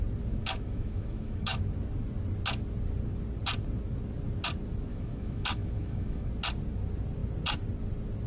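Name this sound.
clock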